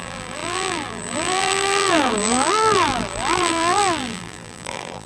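Small electric RC plane motor and propeller whining, its pitch swinging up and down four times as the throttle is worked in a nose-up hover close to the ground, then winding down about four and a half seconds in.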